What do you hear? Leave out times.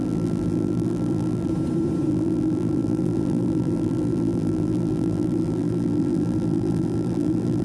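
Jet engine noise heard inside the cabin of a Boeing 737-900ER with CFM56-7B turbofans: a steady, loud roar with a thin steady whine over it, growing slightly louder over the stretch.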